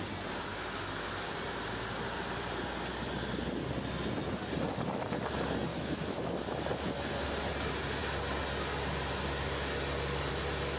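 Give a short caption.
Steady engine drone with road and wind noise, heard from inside a vehicle climbing a mountain road.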